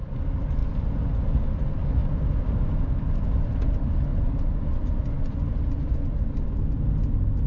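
A van driving at highway speed: a steady low rumble of engine and tyre noise on the road.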